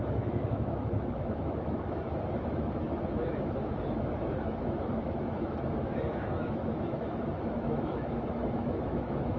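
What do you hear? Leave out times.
Cabin noise on the upper deck of a moving double-decker bus.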